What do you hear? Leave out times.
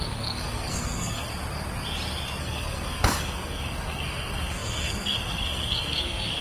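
Forest ambience.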